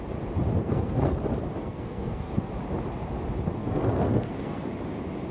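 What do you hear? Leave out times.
Wind buffeting the microphone over the steady roar of heavy surf.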